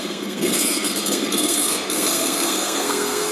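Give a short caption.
A 50cc minibike engine being started.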